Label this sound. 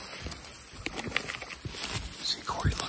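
footsteps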